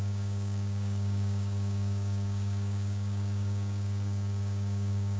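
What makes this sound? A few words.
electrical hum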